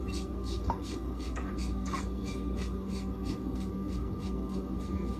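Muhle R41 open-comb safety razor cutting through about a week and a half of stubble on the chin and jaw. It makes a faint, quick, even run of short scratchy strokes, about three or four a second.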